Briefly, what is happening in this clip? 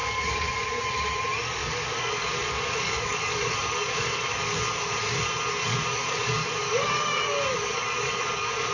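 KitchenAid stand mixer motor running a spiralizer attachment that turns a pear against the peeling blade and slicer.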